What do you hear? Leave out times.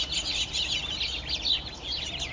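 A feeding flock of quail giving a continuous chatter of many short, high chips and soft clucking contact calls.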